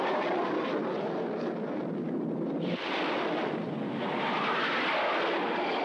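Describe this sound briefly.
Loud, steady jet noise of A-5 Vigilante jets' twin General Electric J79 afterburning turbojets at full power for a carrier catapult launch.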